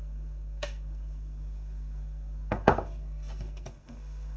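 Ceramic plates handled on a stainless steel counter as they are picked up: a faint click about a second in, then a short cluster of sharp knocks and clinks just under three seconds in, over a low steady hum.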